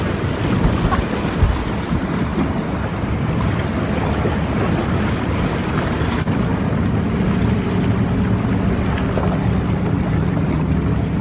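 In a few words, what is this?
sea waves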